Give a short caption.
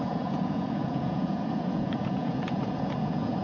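Coleman propane camp stove burner running with a steady rushing hiss while it preheats the camp oven.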